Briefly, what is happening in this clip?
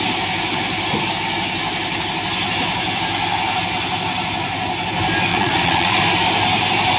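Vertical band sawmill running steadily while small green logs are fed through the blade. A high hiss of the cut swells and drops with each pass over the running drive.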